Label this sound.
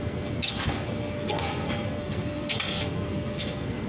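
spatula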